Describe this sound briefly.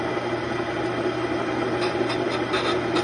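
Wood lathe running while a gouge cuts a spinning walnut blank down into a dowel pin: a steady motor hum under a continuous rough cutting hiss that swells and eases with the tool's pressure.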